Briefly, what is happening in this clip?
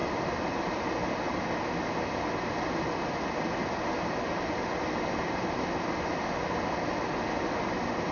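Steady in-cab rumble of a vehicle driving slowly over a snow-packed road, its tyres fitted with snow chains, engine and chain-and-tyre noise running evenly.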